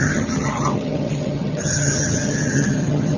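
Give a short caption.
Sharpie felt-tip marker drawn across paper.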